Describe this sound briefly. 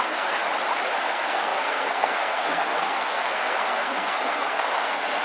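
Steady rush of running water, like a flowing stream.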